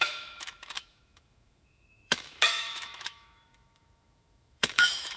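Three quiet suppressed shots from a Henry Frontier .22 LR lever-action rifle firing subsonic standard-velocity rounds through a Silencer Co. Sparrow suppressor. Each shot is little more than the hammer falling. About a quarter second later comes the ringing clang of the bullet hitting a steel target downrange. A few small metallic clicks of the lever being worked follow the first two shots.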